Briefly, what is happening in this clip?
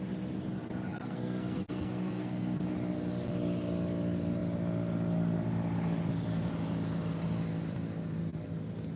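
An aircraft engine droning steadily overhead.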